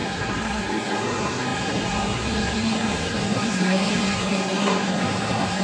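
Volvo L60F wheel loader's six-cylinder diesel engine running, its note rising and getting louder about halfway through as the loader pulls away across the yard.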